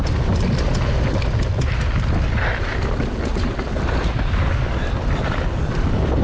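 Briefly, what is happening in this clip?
Wind buffeting the microphone of a handlebar-mounted camera on a mountain bike riding fast down a dirt trail, with the clatter and knocks of the bike and tyres over the bumps.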